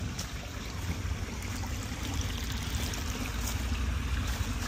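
Shallow creek trickling over pebbles and leaf litter, a steady rush of water, under a constant low rumble, with a few faint ticks.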